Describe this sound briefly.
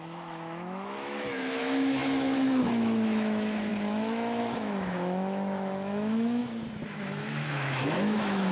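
BMW E30 M3 rally car's four-cylinder engine revving hard, its pitch rising and falling again and again through gear changes and throttle lifts.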